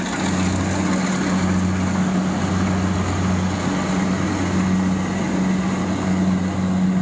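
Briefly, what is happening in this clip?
Kubota DC-70 rice combine harvester's diesel engine running steadily under load while cutting and threshing rice, a low pulsing hum.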